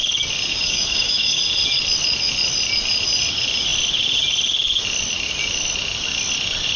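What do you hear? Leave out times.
Night insects chirping in a steady rhythmic chorus, played at double speed.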